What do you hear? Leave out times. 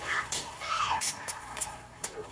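Sword blows in a sparring bout, several sharp clacks at irregular intervals as blades strike bucklers, shields and armour, with spectators' voices calling out between the hits.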